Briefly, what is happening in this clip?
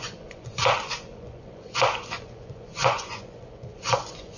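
Kitchen knife chopping unripe mango on a cutting board.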